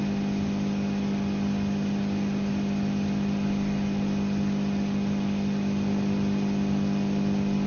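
Steady low electrical hum with fainter steady tones above it and a light hiss, unchanging throughout: the background noise of the recording during a pause in speech.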